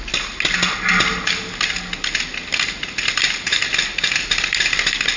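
Paintball markers firing: faint, irregular sharp pops, at times several in quick succession.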